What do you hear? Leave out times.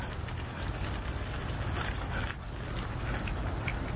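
A steady low rumble and hiss of background noise, with faint, scattered short crunches and clicks as a young river otter chews its food.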